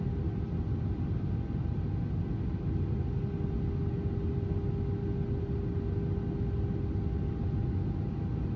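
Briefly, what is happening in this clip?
Cabin noise inside an Airbus A319-100 in flight: the steady roar of the engines and rushing air, with two constant humming tones running through it.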